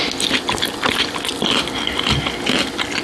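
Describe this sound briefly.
Eating crispy, sauce-coated fried chicken: crunchy bites and wet chewing, with many sharp crackles as the breaded pieces are pulled apart by hand.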